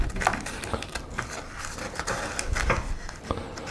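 Hands handling a brown-paper-wrapped cartridge bundle in a wooden box: irregular paper crinkling with small clicks and taps.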